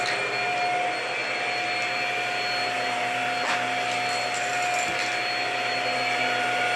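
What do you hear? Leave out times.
Corded stick vacuum cleaner running steadily as it picks up scattered debris from a rug, a constant motor whine over airflow hiss.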